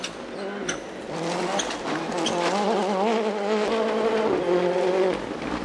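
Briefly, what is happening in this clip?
Rally cars driven hard on a gravel forest stage, one after another. Their engines rev up and down, the pitch climbing and dropping back again and again with each gear change and lift-off through the bends.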